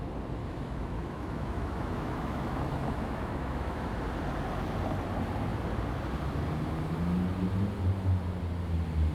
Soundscapes > Urban
2025 04 11 08h28 - Perpignan Saint-Assiscle - Rondpoint et autolaveuse
Subject : Close to a roundabout in Saint-assiscle, a street-cleaner passing by. Date YMD : 2025 04 11 08h28 Location : Saint-Assiscle France. Hardware : Zoom H2n. Weather : Processing : Trimmed and Normalized in Audacity. Notes : Facing west.
Perpignan, round-about, roundabout, Saint-assiscle, Street-cleaner